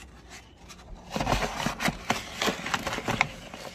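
A small plastic nursery pot scooped through gritty potting mix of peat moss, perlite and vermiculite in a plastic bin: a quick run of crunching, scraping strokes with sharp clicks, starting about a second in and easing off near the end.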